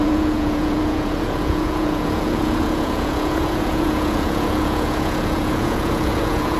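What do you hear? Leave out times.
A DAF XF106's Paccar 510 hp Euro 6 straight-six diesel engine idling steadily, with an even hum and no change in revs.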